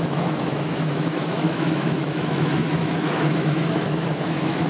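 Ship's engine room ventilation blowers running: a steady, loud mechanical hum over an even rush of air.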